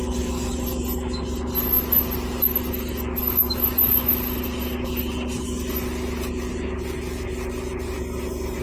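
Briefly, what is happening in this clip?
Bulk cement tanker truck running steadily while its air compressor blows cement powder out through the discharge hose: an unchanging mechanical drone with two steady tones over a low rumble.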